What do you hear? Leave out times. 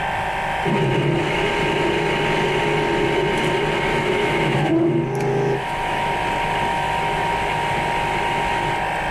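Small metal lathe running steadily with a high motor whine while a carbide tool takes light passes of about ten thousandths of an inch off a mild steel rod.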